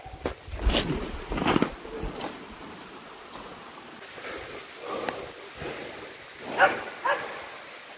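A dog barking in short bursts, with two clearer barks close together near the end.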